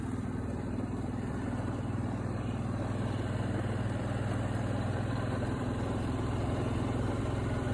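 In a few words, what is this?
ATV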